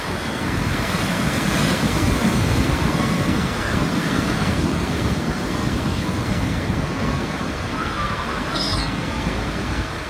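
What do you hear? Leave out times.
Ocean surf breaking on a sandy beach.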